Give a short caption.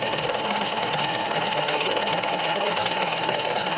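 A small machine running steadily with a fast, even clatter and a constant high hum.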